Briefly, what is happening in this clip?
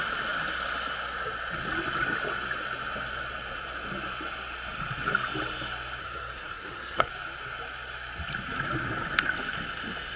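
Underwater sound through a GoPro's waterproof housing.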